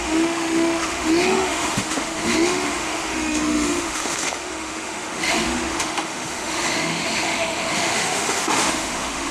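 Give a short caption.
Lifted pickup truck's engine revving in repeated surges under load as it crawls over boulders.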